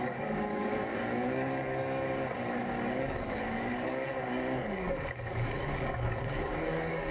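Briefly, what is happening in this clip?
Rallycross car's engine heard from inside the cockpit.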